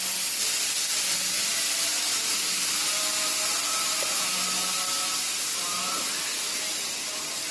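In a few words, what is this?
water sizzling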